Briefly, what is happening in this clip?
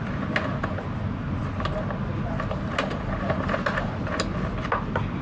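Scattered sharp clicks and knocks of hand tools and plastic body panels being handled while taking apart a Yamaha Aerox 155 scooter, in small clusters, over a steady low hum.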